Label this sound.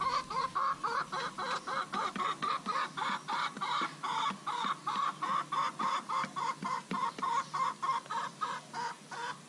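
rooster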